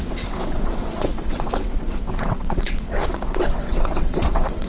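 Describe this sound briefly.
Chewing and biting into chilli cheese fries with melted cheese: irregular mouth clicks and smacks.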